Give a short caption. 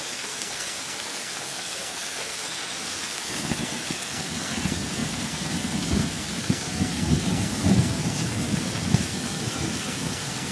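Steady rain falling.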